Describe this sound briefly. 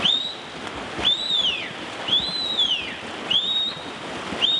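Splashing and churning water from several swimmers doing front crawl in a pool.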